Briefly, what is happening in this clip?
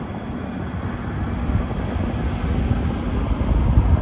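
Tram running on the street track, a low rumble that grows steadily louder, with a faint steady hum.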